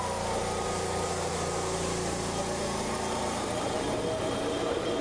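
Ueda Electric Railway 1000 series electric train starting to pull away, with a steady electrical hum and high tones from the standing train. About three seconds in, the traction motors' whine comes in and slowly rises in pitch as the train gathers speed.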